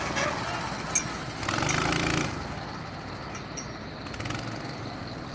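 Small single-cylinder four-stroke Honda GX-clone engine of an off-road buggy revving. It is loud at the start and again about one and a half seconds in, then runs fainter.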